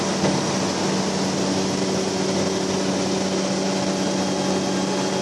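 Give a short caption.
Aeroprakt light aircraft's engine and propeller running at a steady, unchanging pitch in level flight, heard from inside the cabin together with a continuous rush of wind noise.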